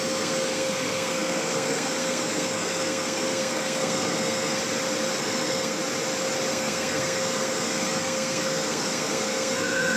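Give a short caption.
Cleaver-Brooks FLEX boiler burner's combustion-air blower running steadily during the pre-ignition purge, with no flame yet lit: a steady rush of air with a constant hum.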